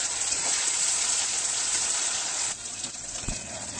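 Steady sizzling hiss of food cooking on the stove. It eases a little about three seconds in, and a single low thump follows shortly after.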